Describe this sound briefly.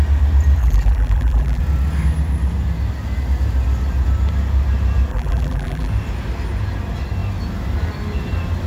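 Decorated freight cars of the CPKC Holiday Train rolling past, a steady low rumble.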